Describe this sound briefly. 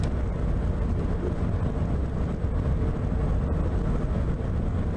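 Steady running noise inside the driver's cab of a Sapsan (Siemens Velaro RUS) high-speed train moving at speed: a low rumble with a faint steady hum.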